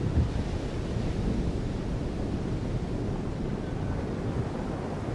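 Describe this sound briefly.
Wind blowing across the microphone over the steady wash of small waves on a sandy beach.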